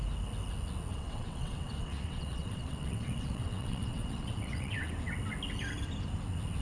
National Chi Nan University, Taiwan - Bird calls
Bird calls
Zoom H2n MS+XY